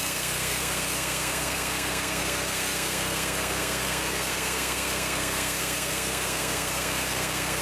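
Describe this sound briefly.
Small single-cylinder gasoline engine running steadily at constant speed, driving a homemade rice threshing drum as rice stalks are fed through, the engine's drone mixed with a dense whir of machine and straw noise.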